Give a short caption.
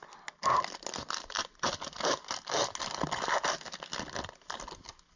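Foil wrapper of a hockey card pack crinkling and tearing as it is ripped open.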